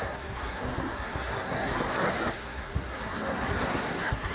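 Small waves washing onto a sandy shore, a steady rushing wash, with wind buffeting the microphone in low rumbles.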